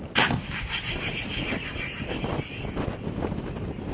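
A 152 mm 2A65 Msta-B towed howitzer fires one round about half a second in: a single sharp blast followed by a long rolling rumble and echo.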